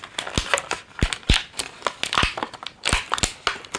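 Clear plastic blister insert crinkling and snapping in the hands while the tape holding a small accessory is peeled off, a run of irregular sharp clicks.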